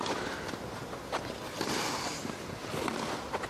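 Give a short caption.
A tennis rally on a grass court.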